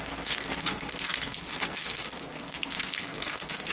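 Plastic wrapping of a candy cheese snack crinkling as it is handled and opened by hand, a dense run of crackles.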